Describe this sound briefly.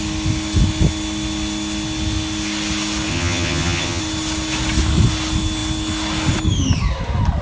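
Pressure washer running steadily, with a constant hum, whine and hiss of spray as the jet strips peeling paint off a painted wooden sill. Irregular knocks come and go throughout.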